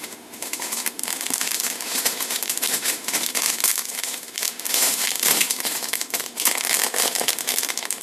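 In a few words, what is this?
foil wrapper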